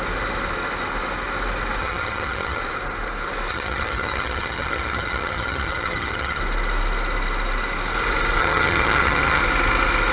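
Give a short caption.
Go-kart engines running on a track, their pitch rising and falling as the karts speed up and slow down, with several engines overlapping.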